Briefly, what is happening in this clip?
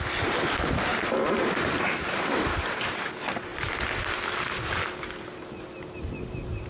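Steady drone of night insects, broken by several bouts of rustling noise.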